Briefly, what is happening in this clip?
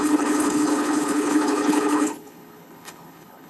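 Rancilio Silvia espresso machine's vibratory pump running at a 50% PWM duty cycle for pre-infusion.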